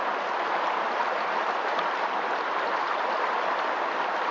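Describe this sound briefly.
Shallow woodland river rushing steadily over stones and rocks, a continuous even flow of water.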